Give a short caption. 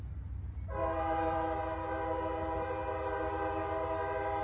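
GE C40-9W diesel locomotive approaching, sounding its air horn in a grade-crossing pattern.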